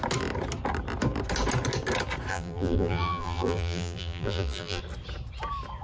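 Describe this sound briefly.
Irregular clicks, taps and rustling of hands handling the front brake hose and cable and snapping them into their guide clip on a Vespa LX scooter's front fork and fender.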